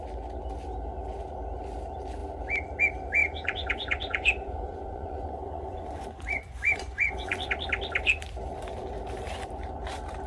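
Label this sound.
bird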